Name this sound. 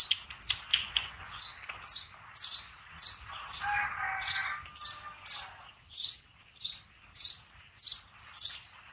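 bird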